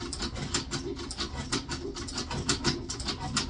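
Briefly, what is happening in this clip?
Heavy-duty cylinder-arm leather stitching machine sewing through thick 9–10 oz saddle-skirting leather, a fast, even run of needle strokes over a low hum.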